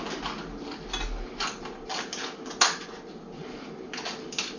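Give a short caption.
Scissors cutting round a thin metal can along a marked line: a faint series of irregular short, sharp snips.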